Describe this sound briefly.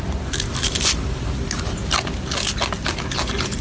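Monkey chewing food: irregular crisp crunching clicks.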